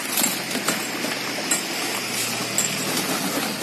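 Iron bar striking a brick wall and bricks tumbling and clinking as the wall is knocked down: a sharp knock at the start, then several more knocks over the next three seconds. A steady low engine-like hum runs underneath.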